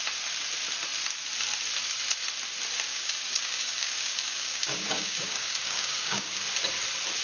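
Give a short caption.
Cabbage and enoki mushrooms sizzling steadily in a frying pan as they stir-fry, with a constant crackling hiss.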